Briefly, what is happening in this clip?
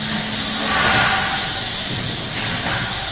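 Automatic-feeding CNC oscillating-knife foam cutting machine running as it loads foam sheets: a steady hiss with a low hum that comes and goes. The hiss swells louder several times.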